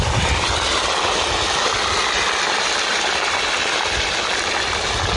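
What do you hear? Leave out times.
Hot oil in a kazan sizzling and bubbling hard as a fresh batch of raw potato fries cooks in it.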